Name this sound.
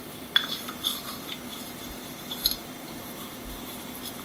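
tart mold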